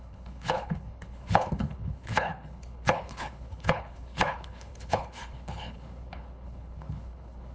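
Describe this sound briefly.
Wüsthof chef's knife slicing a Korean large green onion (daepa) into rounds on a wooden cutting board: a run of crisp knife strikes on the board.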